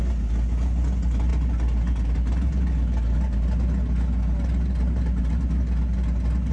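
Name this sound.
car engine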